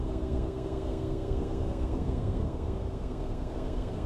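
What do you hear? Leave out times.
Aprilia RS 125's single-cylinder four-stroke engine running at a steady cruise on the move, with heavy wind rumble on the microphone.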